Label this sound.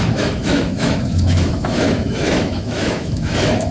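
pipe fitting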